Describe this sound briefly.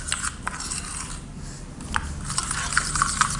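A steel spoon stirring a thick homemade paint paste in a small steel cup, with irregular clicks and scrapes of the spoon against the cup's sides and bottom.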